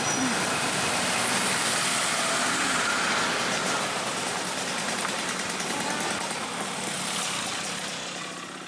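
Road traffic passing by: motorcycles and cars driving past with their engines running, a steady mix of engine and tyre noise that fades out near the end.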